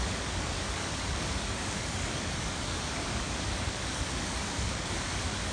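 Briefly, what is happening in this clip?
Steady, unbroken rushing noise of a waterfall.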